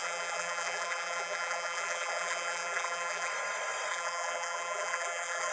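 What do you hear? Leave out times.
Craft heat embossing tool (heat gun) running steadily, its fan giving an airflow hiss with a steady whine, as it melts embossing powder.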